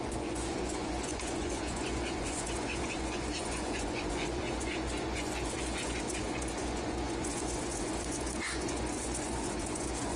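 Small dogs playing on a raised fabric dog cot: a run of light ticks and scuffles, and one brief sharp sound a little before the end, over a steady low hum.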